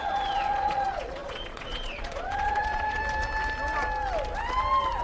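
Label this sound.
singing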